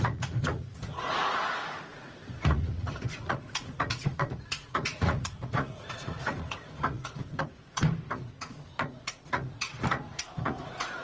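Table tennis rally: the celluloid ball clicks sharply off rubber bats and the table, two to three strikes a second, mixed with a few low thuds.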